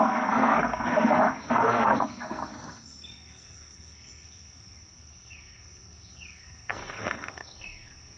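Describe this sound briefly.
Outdoor ambience: birds giving repeated short downward chirps over a steady high-pitched insect drone.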